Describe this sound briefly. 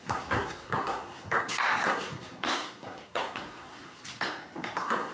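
Table tennis ball being played back and forth: quick sharp clicks of the ball off the bats, one of them faced with long-pips rubber, and bounces on the table.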